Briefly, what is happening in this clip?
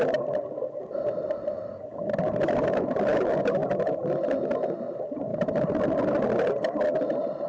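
A diver breathing through a scuba regulator underwater.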